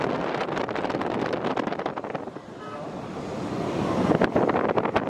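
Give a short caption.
Wind buffeting the microphone from a moving vehicle, over a steady rush of road noise.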